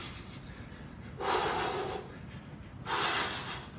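A man breathing hard from intense shadowboxing, with long, forceful breaths repeating about every second and a half. Two loud ones fall in the middle of the stretch, after a weaker one at the start.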